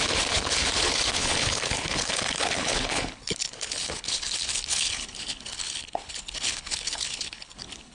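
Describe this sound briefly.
Crunchips crisp bag of metallised plastic foil crinkling as it is handled.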